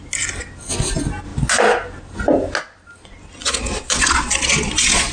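Eggs being cracked one after another and broken open over a glass mixing bowl: several sharp taps and crackles of eggshell.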